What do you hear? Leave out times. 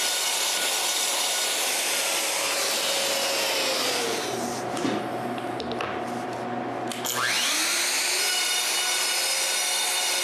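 Plunge router running, with a dust extractor drawing through a hose, as it cuts a shallow round recess in a plywood shelf through a template.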